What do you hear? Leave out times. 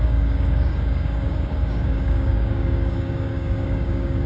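Low road rumble and engine drone inside a bus moving at highway speed.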